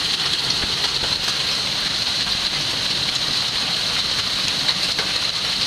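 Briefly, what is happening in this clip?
Heavy thunderstorm rain with hail pelting down: a steady hiss with scattered sharp ticks of stones striking.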